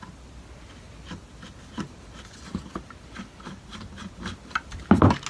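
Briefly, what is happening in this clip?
Small clicks and taps of a screwdriver and hands working on a Hoover Turbo Power vacuum cleaner motor as it is taken apart.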